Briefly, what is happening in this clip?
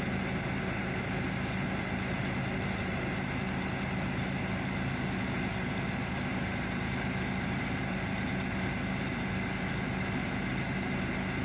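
Diesel engine of a Freightliner Columbia truck (Detroit Series 60 six-cylinder) running steadily while it powers the Hiab knuckleboom crane's hydraulics as the boom extends.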